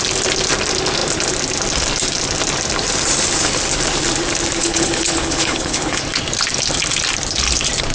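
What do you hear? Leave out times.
Pot of water boiling on a gas stove, a steady bubbling hiss.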